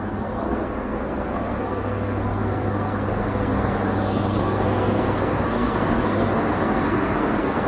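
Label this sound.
diesel train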